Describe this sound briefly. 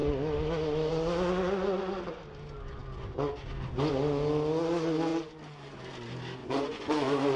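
Class 10 off-road race cars running hard, their engines revving up and falling back again and again as they accelerate and lift.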